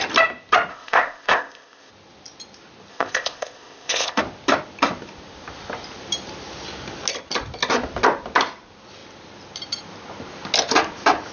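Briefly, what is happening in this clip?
Steel crowbar striking and levering at the long nails sticking through pallet boards: a run of sharp metallic clinks and knocks in quick clusters.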